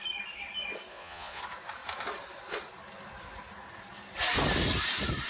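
Plastic clicks and rattles as the Olympia OLY-503 electric blower is handled and its hose fitted. Nearly four and a half seconds in, the blower's motor is switched on and runs loud with a rush of air, set up as a vacuum.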